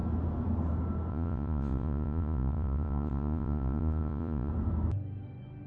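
Steady road and engine drone inside a moving car's cabin, deep and even; it cuts off suddenly about five seconds in.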